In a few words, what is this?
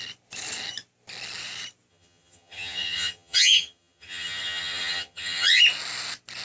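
cockatiel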